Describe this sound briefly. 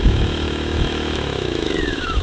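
Small Biltema portable inverter generator running steadily, its petrol engine going again after a fuel return hose that had come off was refitted.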